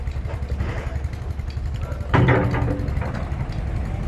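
Massey Ferguson 385 tractor's four-cylinder diesel engine running steadily with a low rumble as it pulls a trolley heavily loaded with soil. About halfway through, a sudden louder burst of sound rises over it for under a second.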